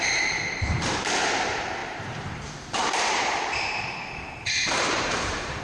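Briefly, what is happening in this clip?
Squash rally.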